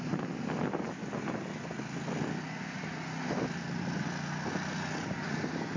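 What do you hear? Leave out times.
Argo 8x8 amphibious ATV's engine running.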